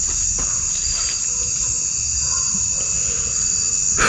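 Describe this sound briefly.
Steady high-pitched chorus of night insects chirring in dense vegetation.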